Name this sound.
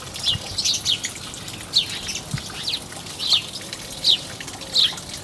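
sparrow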